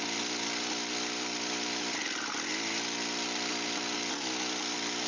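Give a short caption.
Air-cooled VW flat-four (1745cc) with twin Dellorto FRD 34 carburettors running at idle on 50 idle jets.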